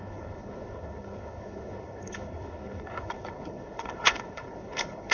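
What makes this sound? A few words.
cassette deck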